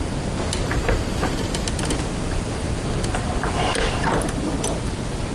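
Scattered light metal clicks and taps as a sight is worked into a 1911 pistol slide held in a bench vise, with two sharper clicks about four seconds in.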